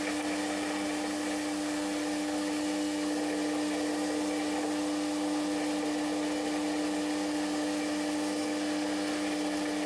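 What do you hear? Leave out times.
GMD 400 mini metal lathe running under power with the lead screw engaged, feeding the threading tool along the thread.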